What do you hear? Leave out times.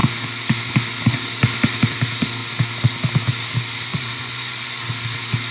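Stylus tapping and clicking on a touchscreen during handwriting.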